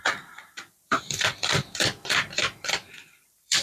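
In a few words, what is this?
tapping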